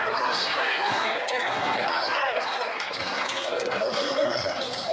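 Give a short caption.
Basketball game in a large sports hall: overlapping shouts and chatter from players and spectators, with a basketball bouncing on the court.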